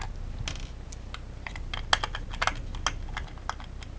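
About a dozen small, irregular clicks and ticks as a small screwdriver works triangular tamper-proof screws out of a plastic plug-in night light case.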